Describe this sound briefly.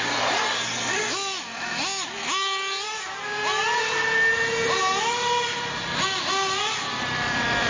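Small nitro (glow-fuel) engine of a radio-controlled buggy running hard, its high-pitched whine revving up and down over and over as the car accelerates and slows through turns.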